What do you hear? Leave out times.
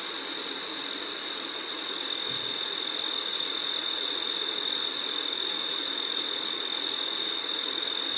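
Insects chirping, in a cricket-like chorus.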